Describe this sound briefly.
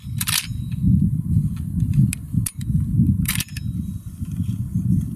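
A 12-gauge shotgun being loaded and handled: a scattered series of sharp metallic clicks and clacks as shells go into the gun and the action is worked, over a steady low rumble.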